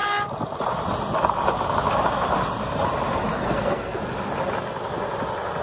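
Renfe Alvia S120 electric train sounding its horn once, a steady blast of about a second, then passing close by with a loud, steady rushing noise of wheels and air.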